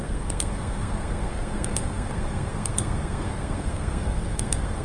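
A few faint computer mouse clicks, some in quick pairs, over near-silent room tone.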